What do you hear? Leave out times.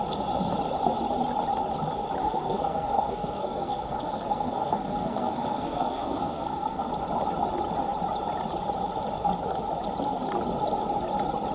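Underwater ambience in a strong current: a steady rush of water noise.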